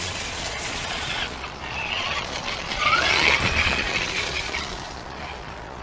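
Electric motor and gear whine of a radio-controlled rock crawler driving along a dirt trail, rising and falling in spurts with the throttle and loudest a little past the middle.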